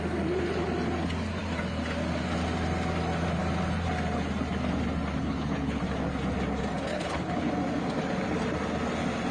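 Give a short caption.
Kobelco SK120-1 excavator's diesel engine running steadily as the machine swings and digs, its note rising and falling a little with the load.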